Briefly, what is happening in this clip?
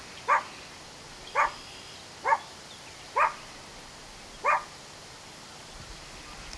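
A dog barking in single short barks.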